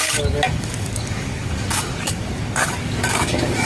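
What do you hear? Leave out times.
A steel mason's trowel scraping mortar and clinking against concrete blocks.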